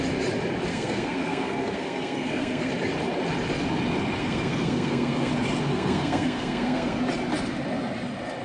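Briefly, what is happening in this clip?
Freight train of container-laden flat wagons rolling past close by, a steady rumble of wheels on the rails.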